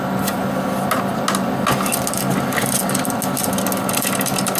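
Small screwdriver working screws into a laptop's plastic base: a few sharp clicks about a second in, then a rapid run of fine ticking and tapping from about three seconds in.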